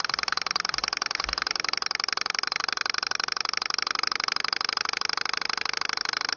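Small alcohol-fired balance Stirling engine running steadily, a rapid, even mechanical ticking, while driving a small generator.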